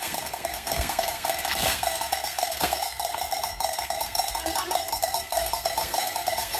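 A steady, rapid metallic tinkling, 'klinting klinting klinting', pulsing many times a second without a break. A few sharp knocks sound in the first three seconds.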